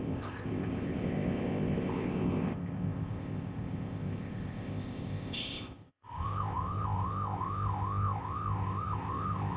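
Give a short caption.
Vehicle engine and road noise.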